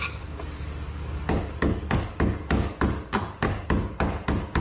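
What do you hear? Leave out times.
A Dremel-type rotary tool with a diamond-tipped bit grinding the car's underbody metal.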